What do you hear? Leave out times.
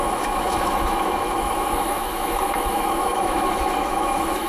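Steady mechanical hum from the APSX Spyder desktop CNC mill while the tool is being touched off on a sheet of paper.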